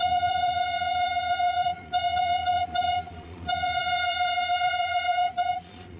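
Horn of an EMD HGMU-30 diesel-electric locomotive, heard from its cab: a single steady high note sounded in a pattern of blasts. A brief toot and a long blast of nearly two seconds, then a few short toots, another long blast and a final short toot.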